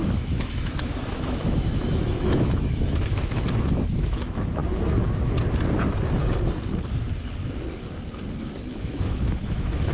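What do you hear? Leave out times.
A mountain bike ridden along a dirt trail: wind buffets the microphone over a steady rumble of tyres on the ground, with scattered sharp clicks and rattles.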